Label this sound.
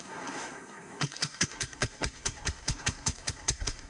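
airsoft rifle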